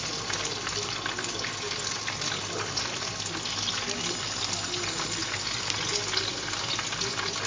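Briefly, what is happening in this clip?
Hot oil sizzling in a fryer, a steady dense crackle of many fine pops, as batter-coated food deep-fries.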